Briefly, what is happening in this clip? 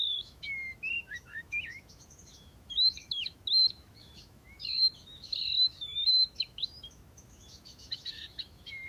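Oriental magpie-robin singing: a long, varied run of quick whistles and chirps in short phrases, with a couple of brief pauses.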